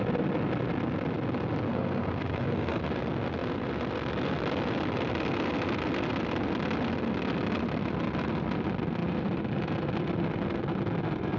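Ariane 5 ES rocket at liftoff, its Vulcain core engine and two solid rocket boosters firing together: a dense, steady roar of rushing noise that holds an even loudness.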